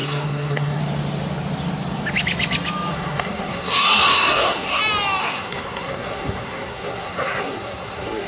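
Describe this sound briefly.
Farmyard ambience.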